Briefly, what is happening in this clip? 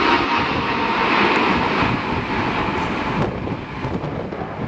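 Ilyushin Il-76 four-engine jet transport passing close by: steady turbofan whine over a broad rumble that grows louder, the whine sliding down in pitch as the aircraft goes past.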